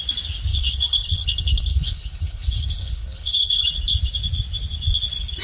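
Insects chirping steadily in a high, pulsing band, over an uneven low rumble. A brief short sound comes near the end.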